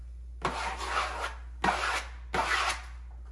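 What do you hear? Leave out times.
Plastic wallpaper smoother rubbed firmly over grasscloth wallpaper, pressing down a seam in groups of repeated strokes with pauses between.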